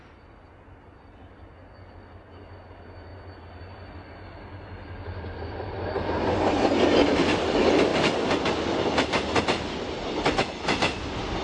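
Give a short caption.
Train running on rails, its wheels clicking rapidly over the rail joints.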